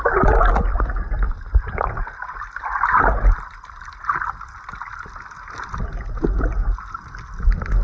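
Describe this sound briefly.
Sea water sloshing and gurgling around a snorkeler, with a steady hiss and scattered clicks and knocks.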